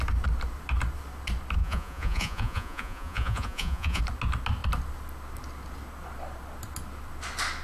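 Computer keyboard being typed on, a quick run of keystrokes for about five seconds that then stops, with a couple of clicks near the end.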